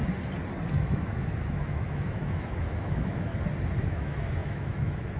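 Jet engines of a Boeing 757 airliner taxiing at idle, a steady low rumble with a noise above it.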